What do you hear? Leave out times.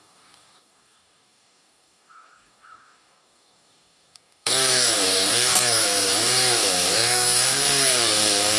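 Chainsaw running under load in an Alaskan chainsaw mill, ripping a log lengthwise into a slab; the engine pitch sags and recovers again and again as it cuts.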